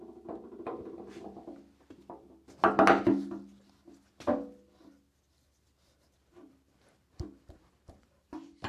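Steel sleeve of a grinder's elevation screw assembly being pushed into its push-fit bore in the column housing: metal rubbing and scraping with the housing ringing, then a loud clunk about two and a half seconds in and a few light taps. Near the end a mallet starts knocking it home, about four blows a second.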